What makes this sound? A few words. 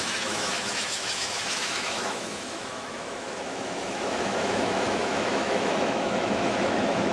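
steam train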